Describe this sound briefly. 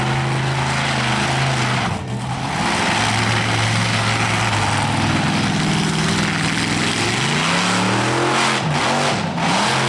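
Monster truck engines running hard and revving while the trucks spin in dirt.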